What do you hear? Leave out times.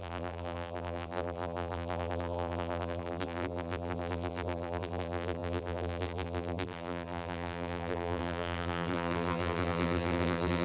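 Steam-hauled Chichibu Railway train going past close by.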